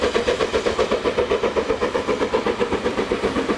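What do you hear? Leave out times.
Steam locomotive working under load, its rapid exhaust beats growing louder as it approaches and passes, with the coaches' wheels clicking over the rail joints.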